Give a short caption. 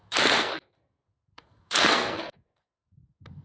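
Four single shots from a 9mm AR-9 pistol with an 8.5-inch barrel, firing Hornady 135-grain Critical Duty FlexLock rounds.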